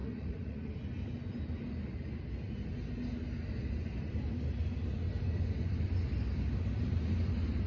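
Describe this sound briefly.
Double-stack intermodal train's container well cars rolling past close by.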